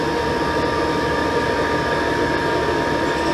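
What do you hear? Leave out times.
G scale model freight train behind a Chessie System SD40-2 diesel locomotive, rolling on garden track with a rumble of wheels on rail and a steady motor whine.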